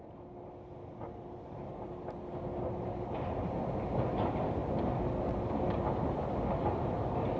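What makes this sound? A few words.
machinery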